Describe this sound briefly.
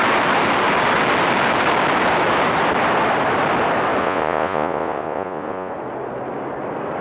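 Race car at speed, a heavy rush of wind and engine noise on the camera microphone.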